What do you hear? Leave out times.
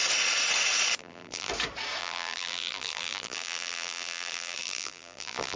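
Car assembly-line machinery: clicking and whirring mechanisms with stretches of steady hiss, cutting in and out abruptly several times.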